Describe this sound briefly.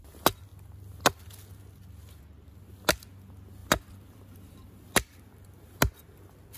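Axe chopping green saplings at the base.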